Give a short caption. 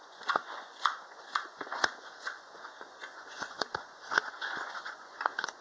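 Straight carving knife paring the peaks off a roughed-out wooden spoon: a run of short, faint slicing cuts and clicks at an uneven pace.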